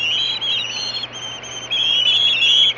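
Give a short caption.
Young ospreys screaming on the nest.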